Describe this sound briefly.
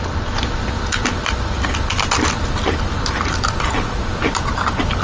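Crunching of a dry waffle cone being bitten and chewed.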